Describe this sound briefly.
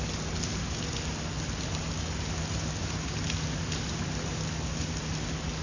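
Steady rain falling, with many single drops ticking sharply through an even hiss, over a low steady hum.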